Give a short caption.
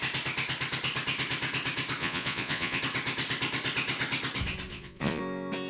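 Single-cylinder marine boat engine running steadily on a test stand, with an even, unchanging beat of firing strokes.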